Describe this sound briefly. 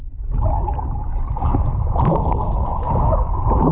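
Underwater sound heard through the camera.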